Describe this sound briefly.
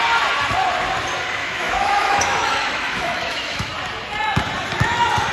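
A basketball being dribbled on a gym floor, with repeated thumps, under the voices of players and spectators calling out.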